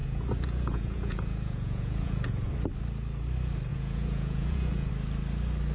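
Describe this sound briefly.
Small motorcycle engine running steadily under load while climbing a steep, rough mountain track.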